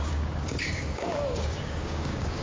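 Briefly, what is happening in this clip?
A long tennis rally on a hard court.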